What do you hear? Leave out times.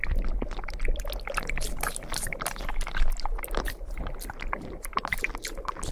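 Slime being squished and kneaded close to the microphone: an unbroken stream of wet squelches, pops and small clicks.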